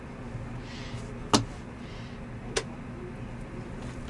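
Two sharp clicks about a second apart, the first the louder, from a plastic card holder knocking as it is handled on the table, with a faint rustle of paper before each.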